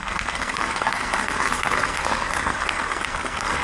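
Seated audience applauding, a soft, steady clapping of many hands.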